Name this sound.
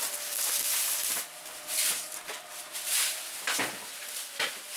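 pallet handling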